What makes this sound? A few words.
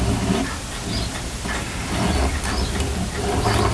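sanding stick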